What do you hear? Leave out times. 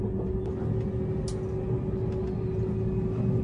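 Steady low rumble and hum inside the passenger cabin of a Seibu 001 series Laview limited express train.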